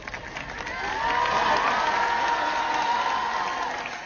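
A large crowd applauding and cheering: clapping throughout, with many voices cheering together from about a second in.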